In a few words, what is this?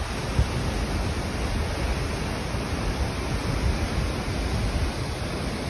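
waterfall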